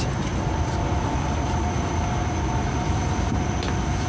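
Steady cabin noise inside a Hokuriku Shinkansen bullet train: an even low rumble and hiss with a faint steady whine.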